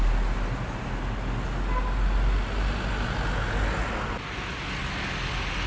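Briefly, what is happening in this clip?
Heavy road traffic with large trucks passing close by: a steady low engine rumble over tyre and traffic noise.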